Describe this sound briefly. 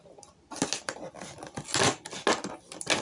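Cardboard and plastic toy packaging of a Nerf blaster being handled and torn open by hand.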